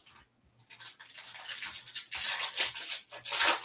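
Foil trading-card pack wrapper crinkling as a Topps Stadium Club Chrome pack is pulled from the box and torn open, in uneven surges that are loudest in the second half.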